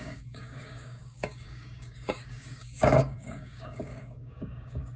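A wooden board being shifted and turned on a wooden desk: light rubbing, a couple of sharp knocks, and one loud wooden thump about halfway through.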